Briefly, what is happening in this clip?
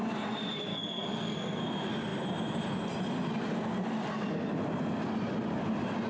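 Empty intermodal well cars of a freight train rolling past with a loud, steady rumble of wheels on rail.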